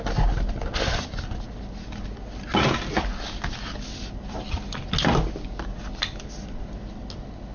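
Trading cards and their packaging being handled, with faint rustling and two sharp knocks, the first about two and a half seconds in and the second about two and a half seconds later.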